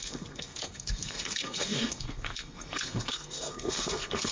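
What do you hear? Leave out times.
Close-miked eating sounds: wet chewing, lip-smacking and slurping of braised lamb chops pulled off the bone.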